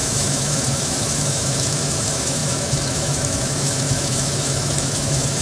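Julienned carrots frying in hot vegetable fat in a coated pot: a steady sizzle, with the kitchen extractor hood running underneath as a low hum.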